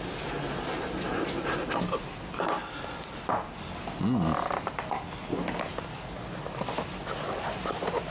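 A small cardboard gift-style box being handled and its lid slid off, giving scattered light taps, clicks and rubbing of card against card and fingers. A brief pitched voice-like sound comes about halfway through.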